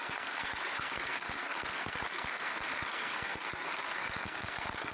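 Large audience applauding, a dense, steady sound of many hands clapping.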